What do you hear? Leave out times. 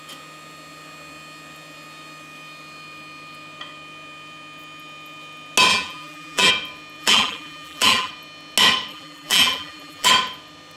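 Hammer striking red-hot steel bar stock on an anvil as it is tapered down to forge a drift.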